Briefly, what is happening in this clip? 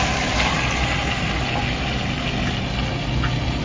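Thick yogurt marinade with chicken poured into a pot of hot oil, potatoes and onion, the pot sizzling and bubbling steadily.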